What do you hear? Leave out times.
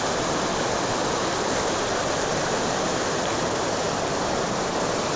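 Water spilling over a low concrete weir on a river: a steady, unbroken rush of white water.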